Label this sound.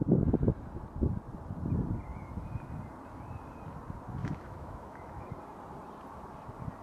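wind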